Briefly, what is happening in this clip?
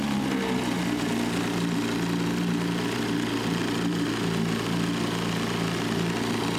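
1967 Evinrude Fisherman 6 hp two-stroke twin outboard motor running under way.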